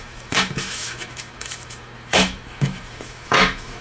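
Hands handling cards and a card box on a wooden desk: a few short, sharp taps and knocks, the loudest about three and a half seconds in, over a faint low hum.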